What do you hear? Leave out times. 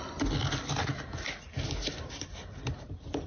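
Soft paper handling: cardstock circles and paper moved and pressed down by hand, light rustling with a few sharper ticks.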